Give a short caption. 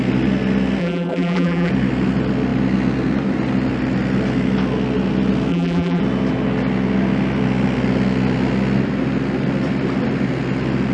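Caterpillar 302.7D mini excavator's diesel engine running steadily as the machine swings and digs.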